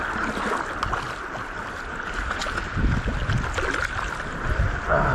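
Shallow sea water sloshing and lapping close to the microphone, with irregular low splashes as people move through the water.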